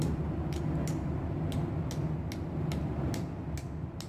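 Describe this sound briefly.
Steady low hum of pump-room machinery. Over it come about a dozen sharp metallic clicks at irregular intervals, from a steel retaining ring and tools being worked into the groove of the cargo pump's mechanical seal housing.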